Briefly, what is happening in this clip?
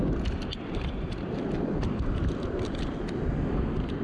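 Wind rumbling on the microphone over the wash of surf against a rock ledge.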